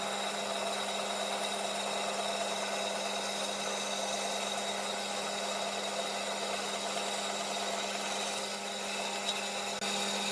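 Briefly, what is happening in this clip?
Band saw running with a steady hum, its blade cutting through a wooden board fed by hand.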